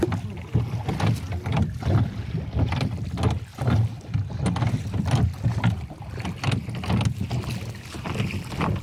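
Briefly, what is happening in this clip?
Small rowboat being rowed with a single wooden oar: repeated knocks and clicks of the oar working in its metal oarlock ring and against the hull, with the oar's strokes in the water. Wind rumbles on the microphone throughout.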